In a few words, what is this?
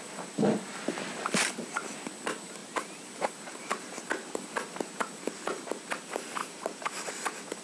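clicks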